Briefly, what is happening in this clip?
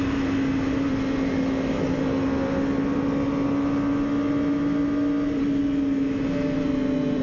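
Kawasaki ZX-25R's 250 cc inline-four running at high revs under way, heard from the rider's seat with wind rumble on the microphone.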